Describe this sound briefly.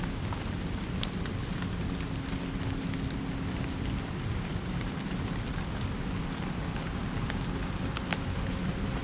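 Steady rain: an even hiss with scattered sharp drip ticks, and a faint low hum that comes and goes.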